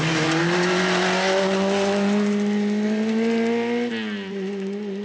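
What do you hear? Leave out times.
Fiat 131 Abarth rally car's four-cylinder engine driven hard on a gravel stage, its revs climbing and falling over and over through gear changes and throttle lifts.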